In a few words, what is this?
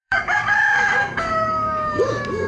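rooster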